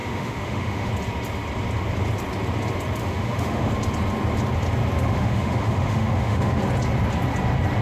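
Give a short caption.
Rain falling steadily.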